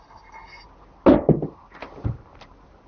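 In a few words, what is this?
magnet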